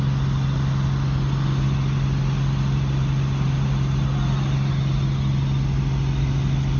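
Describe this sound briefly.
Helicopter engine and rotor drone heard from inside the cabin: a loud, steady hum that does not change.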